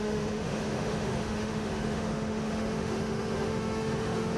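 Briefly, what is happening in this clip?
Car engine running under way, heard from inside the cabin with road and wind noise.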